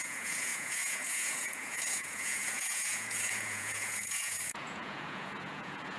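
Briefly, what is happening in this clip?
Shovel scraping and digging into soil in a drainage trench, in irregular strokes.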